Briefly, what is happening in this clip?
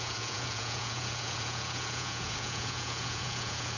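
2003 Pontiac Grand Am GT's 3400 V6 idling steadily, heard from over the open engine bay. The engine has been running rich and a bit shaky, which the owner puts down to a failing front oxygen sensor.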